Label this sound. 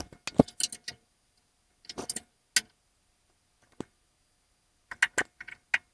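tool handling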